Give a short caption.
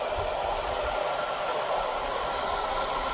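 Washington Metro subway train pulling into an underground station platform, a steady rolling rush of wheels on rail with a constant whine in it, echoing off the vaulted station walls.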